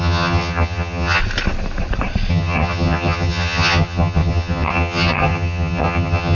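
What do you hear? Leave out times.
A person crawling over rough lava rock: scuffing and scraping with scattered knocks and clatters of small stones, and breathing.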